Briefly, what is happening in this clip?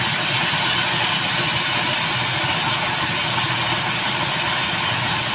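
Marinated chicken breasts sizzling in a hot cast-iron grill pan over a gas burner, over a steady low rumble.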